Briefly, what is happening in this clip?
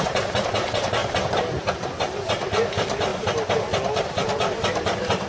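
Steam fire engine's steam pump running while it pumps water through the hose.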